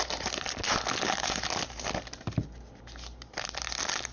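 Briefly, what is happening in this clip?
Foil trading-card pack wrapper crinkling and tearing as it is opened and handled, in several bouts of crackling with sharp clicks and short pauses between them.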